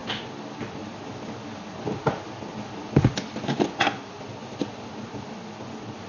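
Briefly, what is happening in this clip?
Containers handled on a kitchen countertop.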